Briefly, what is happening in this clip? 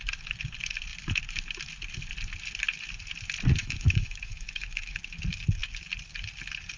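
Underwater ambient sound picked up by a camera in its housing: a dense, steady crackle of fine clicks.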